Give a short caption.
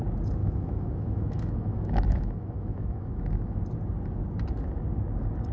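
Road noise inside a moving car: a steady low rumble of tyres and engine, with a few brief thumps.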